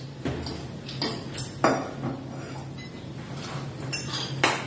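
Metal spoons and forks clinking and scraping against ceramic plates as several people eat, a handful of sharp clinks spread unevenly through, over a low steady hum.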